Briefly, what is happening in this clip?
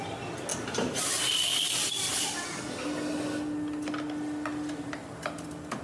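Rubber compression-molding press opening its mold.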